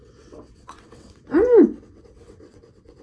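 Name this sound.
toothbrush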